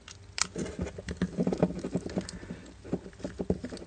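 A small screwdriver turning out a screw that is corroded into a plastic light housing: a quick, irregular run of small clicks and scrapes as the screw works loose.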